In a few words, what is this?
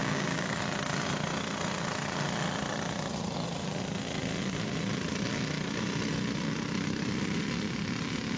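go-kart engine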